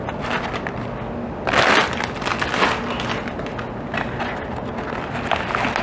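Crinkly packaging being handled and unwrapped by hand, with a loud crinkling burst about one and a half seconds in and lighter scattered rustles and clicks after it.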